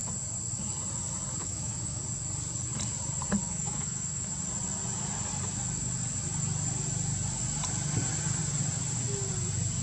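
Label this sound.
insect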